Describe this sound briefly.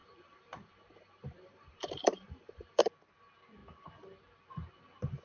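Computer keyboard being typed on in irregular clicks and soft knocks.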